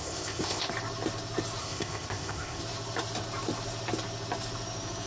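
Wooden spatula turning and folding thick amala (yam-flour dough) in a metal pot: irregular soft sticky slaps and light clicks of the spatula against the dough and pot, the sharpest one about three seconds in.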